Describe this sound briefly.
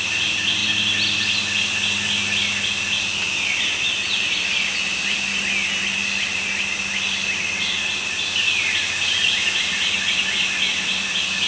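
Forest ambience.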